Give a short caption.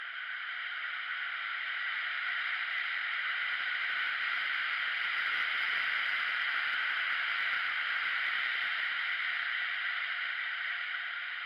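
Wind rushing over the microphone of a camera on a moving motorcycle, steady and loud, swelling and easing as the speed changes. The motorcycle's engine is faint beneath it, rising in pitch a few times.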